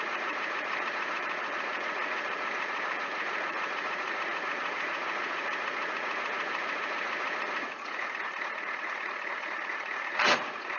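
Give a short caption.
A 1993 Ford F-350's 7.3-litre IDI V8 diesel idling steadily on a cold start in the snow.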